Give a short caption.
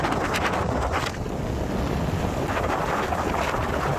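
Steady rush of wind buffeting the microphone over the low rumble of a moving vehicle.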